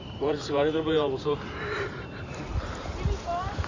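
A person's voice, faint and off-mic: one drawn-out vocal sound with a wavering pitch about half a second in, then a few quieter voice sounds and soft knocks.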